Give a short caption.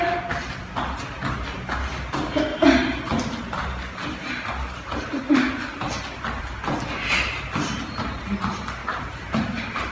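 Bare feet landing on a gym floor in a steady rhythm during jumping jacks, with short voiced sounds from the exerciser between the landings.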